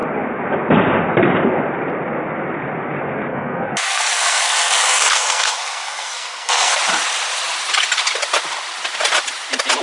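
Lego trains running along the track: a steady rolling noise with scattered clicks and knocks.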